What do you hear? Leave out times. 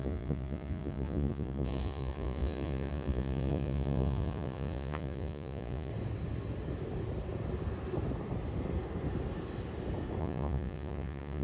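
Jet engine noise from an Air Canada Airbus A330-300 at takeoff power on its roll, heard from afar.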